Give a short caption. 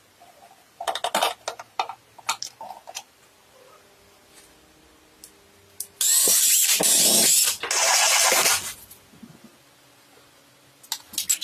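Three bursts of a power drill running.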